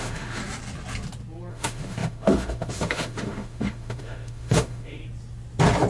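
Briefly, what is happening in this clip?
Sealed card boxes being taken out of a cardboard shipping case and set down on a stack, one at a time.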